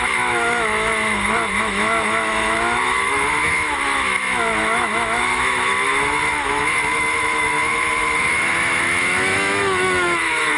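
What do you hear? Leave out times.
Engine of an open-wheel single-seater race car heard from on board.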